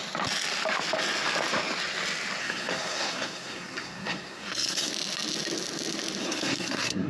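Hot oil crackling and sizzling in a frying pan on a camp stove, mixed with clicks and knocks of utensils and bread being handled on a wooden board. The crackling grows denser about two-thirds through, then stops suddenly near the end.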